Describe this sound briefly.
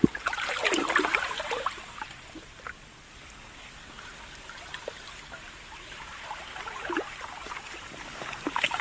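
Sludge and pancake sea ice lapping the shore.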